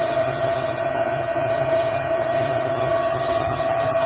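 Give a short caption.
Small makeup airbrush compressor running with a faint, steady electric hum, held at one even pitch.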